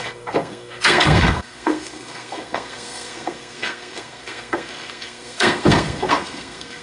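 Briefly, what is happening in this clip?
A wooden door being used.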